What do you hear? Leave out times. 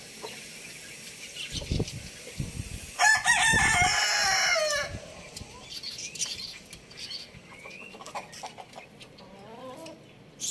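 Chickens clucking.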